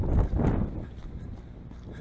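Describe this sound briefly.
Running footsteps on a gravel track, with wind buffeting the microphone.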